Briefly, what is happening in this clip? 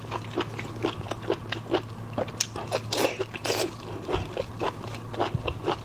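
Close-miked chewing and biting of marinated raw seafood: a dense, continuous run of small wet clicks and crunches, with several louder bites spaced through. A faint steady low hum lies beneath.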